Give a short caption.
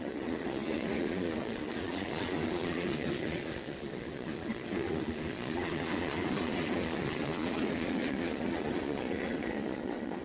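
Freight cars of a Norfolk Southern train rolling past at speed, a steady noise of steel wheels on rail with regular clicking.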